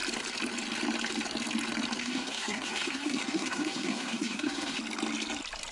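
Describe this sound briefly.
Rusty coolant pouring in a steady stream from the Farmall 140 engine's drain into a plastic bucket, splashing.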